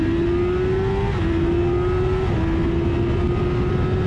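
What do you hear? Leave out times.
Vehicle engine running hard, its pitch rising and falling with speed and dropping suddenly a few times as it shifts up a gear, over a heavy low rumble.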